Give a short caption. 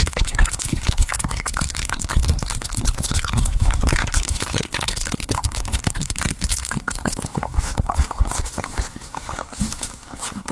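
Close-mic ASMR mouth sounds: fast wet clicks and smacks, mixed with hands brushing and thumping quickly around the microphone.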